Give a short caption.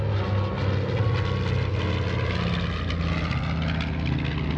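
A North American B-25 Mitchell's twin Wright R-2600 radial engines running at power as the bomber flies past.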